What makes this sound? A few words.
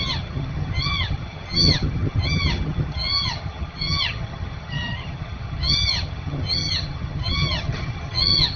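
kitten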